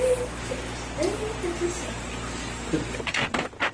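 Steady low hum with a few faint, brief wisps of distant voice, then a handful of sharp knocks near the end as things are handled on a kitchen counter.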